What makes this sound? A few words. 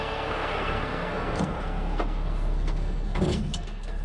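tow truck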